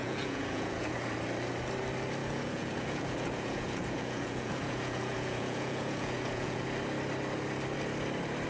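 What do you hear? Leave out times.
IZh Jupiter-3 motorcycle's two-stroke twin engine running at steady riding revs on a dirt field track.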